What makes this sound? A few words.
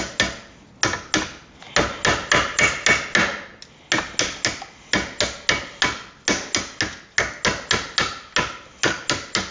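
hammer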